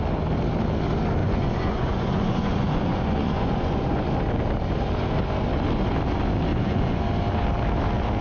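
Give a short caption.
Quad bike (ATV) engine running steadily as it rides along a sandy dirt trail, with a constant rush of noise and an engine note that shifts slightly in pitch.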